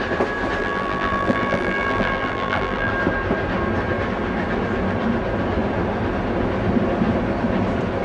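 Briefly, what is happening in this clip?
Durango and Silverton narrow-gauge passenger train running along the track, heard from aboard a coach: a steady rumble from the wheels and running gear with many small rail clicks throughout.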